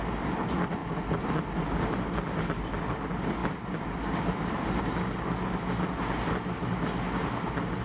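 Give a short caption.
Onboard running sound of an Osaka Metro 31 series subway train travelling at speed.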